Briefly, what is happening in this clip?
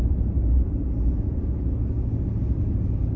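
Steady low rumble of a car's engine and tyres on the road, heard from inside the cabin, with a few brief faint hisses.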